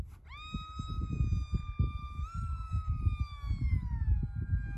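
High whine of the RC jet's Flite Test 2207 brushless motor spinning a small four-blade prop. It rises quickly to a steady pitch about half a second in, steps up about halfway through, then slowly falls in pitch. A gusty low rumble of wind on the microphone runs underneath.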